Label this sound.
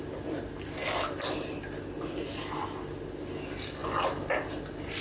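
hand mixing dough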